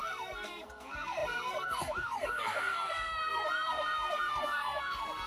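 Police siren in fast yelp mode, rising and falling about three to four times a second. A second long tone slides slowly downward from about halfway through.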